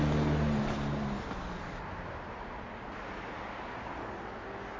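A low, steady hum for about the first second and a half, then a steady background noise like distant traffic.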